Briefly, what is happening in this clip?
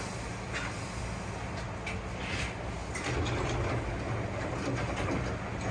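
Hankyu 8000 series electric train running, heard from the driver's cab.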